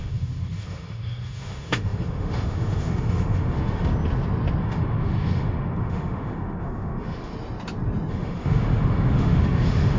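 Car cabin road and engine noise while driving, picked up by the smart glasses' built-in microphones: a steady low rumble. A sharp click comes about one and a half seconds in, after which the noise gets louder, and it rises again near the end.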